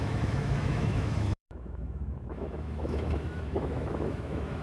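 Auto-rickshaw in motion: a steady low engine and road rumble with wind buffeting the microphone. The sound drops out for a moment about one and a half seconds in, then the rumble carries on with a few faint clicks.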